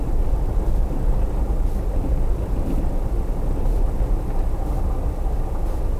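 Engine and tyre noise of a car driving slowly, heard from inside the cabin: a steady low rumble.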